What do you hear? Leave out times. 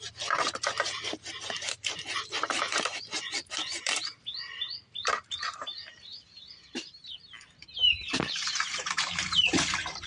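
A knife cutting and scraping raw fish over steel plates: many short clicks.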